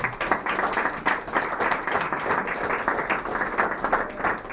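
Audience applauding: many hands clapping together in a steady patter.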